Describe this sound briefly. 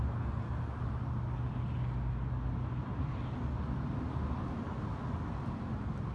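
Steady low rumble of road traffic.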